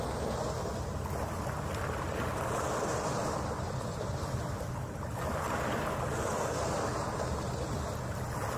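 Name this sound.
waves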